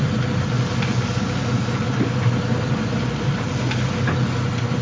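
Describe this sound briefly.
Boat engine running steadily at low revs: an even, unbroken hum with a constant higher tone over it.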